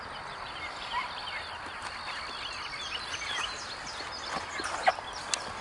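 Birds calling outdoors: many short, scattered chirps throughout, over a steady background hiss.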